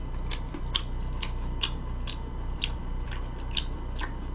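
Chewing close to the microphone: a mouthful of chicken stir-fry worked with short, sharp mouth clicks about two a second, over a faint steady hum.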